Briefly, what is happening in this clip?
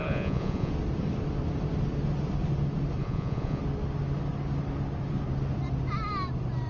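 Peugeot 405 Mi16's 16-valve four-cylinder engine heard from inside the cabin while cruising on a highway, over steady tyre and wind noise.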